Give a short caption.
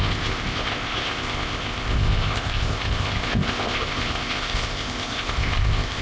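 Wind buffeting the microphone of a camera riding along on a moving bicycle, mixed with tyre noise from the trail surface: a steady rushing noise with low gusts.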